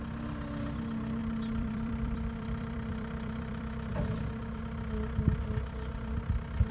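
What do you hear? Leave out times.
Gehl 4640 skid-steer loader's diesel engine running steadily while the loader arms raise and tilt the bucket, its pitch shifting a few times. A few short clunks and knocks are heard.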